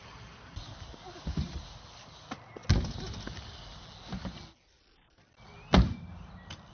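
BMX bikes riding a skatepark: tyres rolling on the surface and several sharp thuds as the bikes land or hit the ramps, the loudest about two and a half seconds in and again about five and a half seconds in. The sound drops out briefly just before the last thud.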